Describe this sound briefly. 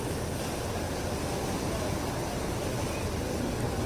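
Boat engine running steadily over the rush of churned water.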